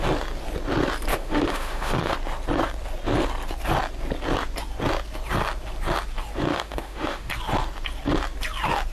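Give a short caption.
Chewing a mouthful of colored crushed ice.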